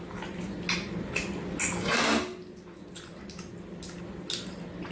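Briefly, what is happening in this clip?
Metal chopsticks clicking and tapping against a stainless-steel plate and tray, a handful of scattered clinks while food is picked up and eaten.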